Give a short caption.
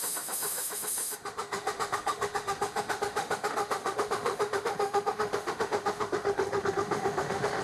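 Coal-fired miniature steam locomotive working past with its exhaust chuffing in a fast, even beat.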